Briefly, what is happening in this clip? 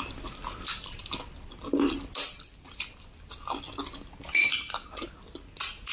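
Close-miked chewing and irregular wet mouth smacks and clicks of a person eating red eba (cassava garri) with egusi soup by hand.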